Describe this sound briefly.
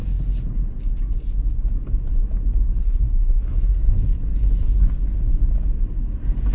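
Toyota 4Runner driving along an unpaved gravel road: a steady low rumble of engine and tyres, with frequent small knocks from stones under the tyres.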